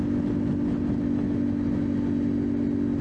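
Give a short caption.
Yamaha Ténéré 700's parallel-twin engine with a slip-on exhaust, holding a steady note at an 80 mph highway cruise, with wind rushing over the microphone.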